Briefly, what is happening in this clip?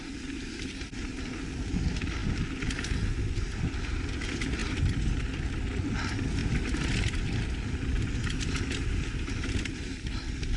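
Lapierre mountain bike riding a dirt singletrack: a continuous rumble of tyres on the trail and wind on the camera microphone, with scattered short clicks and knocks from the bike.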